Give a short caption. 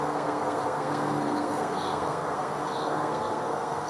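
Outdoor ambience with small birds chirping.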